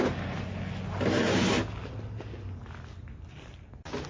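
Rustling and scraping from a person walking in snow with a phone held close: a few short scuffs about a second apart, then only a faint background.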